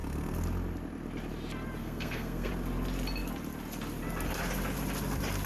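JCB 3CX backhoe loader's diesel engine running steadily as the machine pushes into brush and small trees, with branches cracking and snapping from about two-thirds of the way in.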